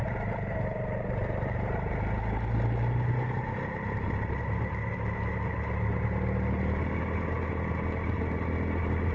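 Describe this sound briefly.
Go-kart engine running hard, heard from on board the kart, with a steady low drone whose pitch rises and falls with the revs.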